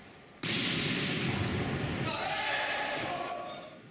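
Volleyball game sound in a reverberant sports hall: players' voices and shouts with ball impacts. It cuts in suddenly about half a second in and dies away near the end.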